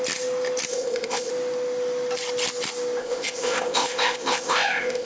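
Cordless impact wrench hammering in short bursts as it drives bolts into a Toyota 2AZ-FE engine block, over a steady high hum.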